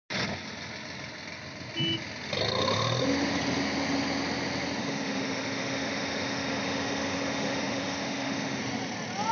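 Sonalika DI 50 tractor's diesel engine revving up about two and a half seconds in, then holding a steady note under heavy load as the tractor strains to pull out of the deep mud it is stuck in.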